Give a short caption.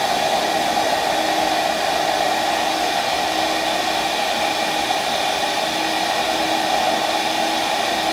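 Flow bench running, its vacuum motors pulling a steady rush of air through a 7.3 IDI diesel cylinder head's intake port.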